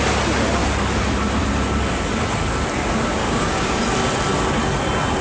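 Harbour tour boat's engine running with a steady low rumble under an even rushing noise of wind and water, heard from on board.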